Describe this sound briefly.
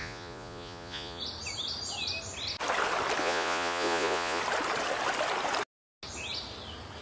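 A small bird calling in a run of quick falling chirps.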